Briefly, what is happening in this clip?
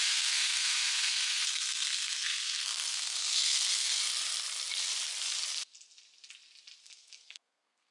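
A tied roll of rumen (beef tripe) sizzling as it fries in hot oil in a pan.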